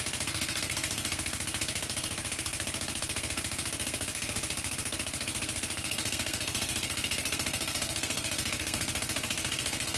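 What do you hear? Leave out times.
Engine of a well-drilling rig running steadily.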